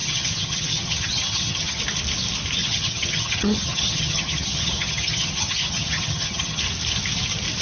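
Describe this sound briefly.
Steady rush of running water in the background.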